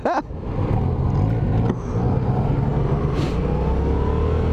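Yamaha MT-07's 689 cc parallel-twin engine heard from the saddle under wind rush, running steadily and then rising in pitch from about three seconds in as the bike accelerates.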